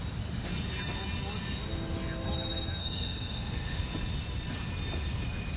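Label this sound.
freight train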